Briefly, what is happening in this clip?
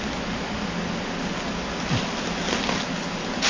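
Plastic air-cushion packing and a plastic bag crinkling in bursts as they are pulled out of a cardboard box and handled.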